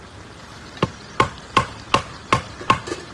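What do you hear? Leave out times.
Wooden stake being driven into the ground by knocking its top with a thick wooden stick used as a mallet.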